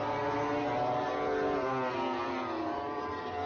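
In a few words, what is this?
racing motorcycle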